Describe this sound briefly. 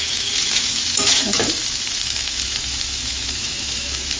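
Grated potato fry (aloo bhaja) sizzling in hot oil in an aluminium kadai, nearly done, with a metal spatula scraping through it now and then.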